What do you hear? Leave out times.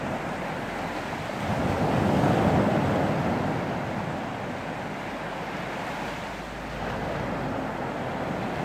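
Ocean surf breaking and washing up the shore.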